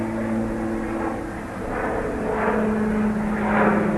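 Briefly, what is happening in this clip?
Twin-turboprop airliner passing overhead.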